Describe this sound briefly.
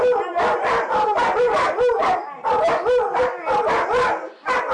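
Several German Shorthaired Pointers howling together, their loud overlapping howls wavering up and down in pitch without a break.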